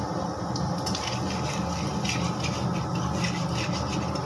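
Whole dried red chillies and bay leaves frying in hot mustard oil in a kadai: a steady sizzle with frequent small crackles and pops, as a metal spatula scrapes and stirs in the pan. A steady low hum runs underneath.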